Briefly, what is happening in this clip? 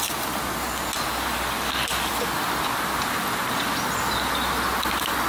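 A smouldering birch-log campfire: faint sharp crackles and small knocks of wood scattered over a soft hiss as the logs are pushed together over the embers. The clicks come in a few small clusters.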